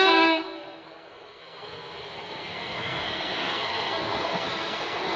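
London Northwestern Railway Class 350 Desiro electric multiple unit sounding a short two-tone horn, a high note then a lower one, followed by the growing rush and rumble of the train running past at speed.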